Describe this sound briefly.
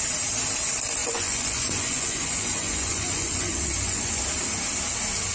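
Mushroom masala sizzling steadily in an aluminium kadai while a perforated metal spoon scrapes and clinks against the pan.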